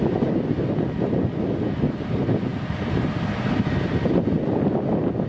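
Gusty wind buffeting the microphone over the steady running of a truck-mounted crane as it hoists a light aircraft.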